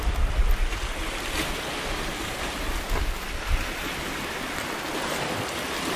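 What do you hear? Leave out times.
Sea surf washing steadily.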